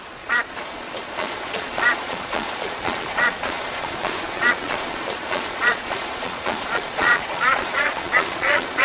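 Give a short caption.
A duck quacking.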